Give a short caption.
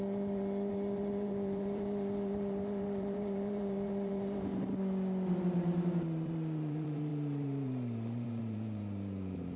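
Suzuki GSX-S750's inline-four engine through an Akrapovic slip-on exhaust while riding: it holds a steady cruise.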